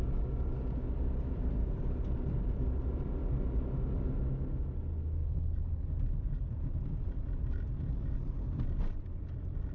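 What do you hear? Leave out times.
A car engine running as the car drives: a steady low rumble whose pitch shifts a little up and down along the way.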